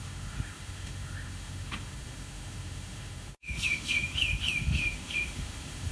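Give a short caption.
Songbird calls.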